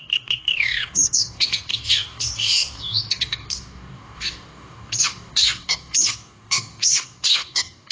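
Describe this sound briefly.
Long-tailed shrike singing in full voice.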